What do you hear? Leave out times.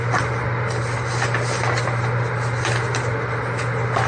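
Paper and card rustling as they are handled and pulled out of a cloth tote bag.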